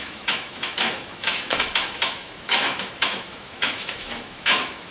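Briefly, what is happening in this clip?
Footsteps of one sandal and one bare foot on a tiled floor and rug, heard as light, irregular clicks and taps. These are the uneven steps of someone walking on an injured, bandaged knee.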